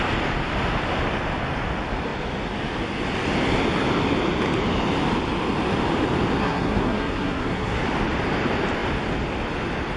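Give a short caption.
Sea surf washing in and breaking around rocks on a beach, a continuous rush that swells and eases several times, with wind buffeting the microphone.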